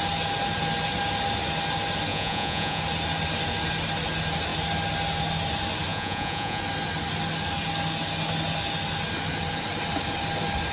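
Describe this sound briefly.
HP ProLiant DL380p G8 server's cooling fans running steadily.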